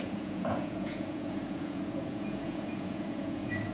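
Supermarket ambience: a steady hum, with two sharp knocks in the first second and faint short beeps in the background later on.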